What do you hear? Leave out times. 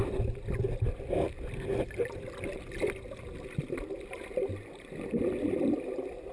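Water moving and sloshing as heard underwater through a camera's waterproof housing: muffled, dull surges that swell and fade irregularly with swimmers' strokes, plus a few faint clicks.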